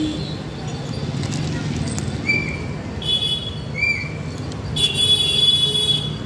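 Street ambience: a steady low traffic rumble, with a few short high-pitched tones. The longest comes a little after the midpoint and lasts about a second.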